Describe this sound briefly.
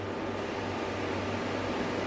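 Hushed snooker arena with a steady low hum.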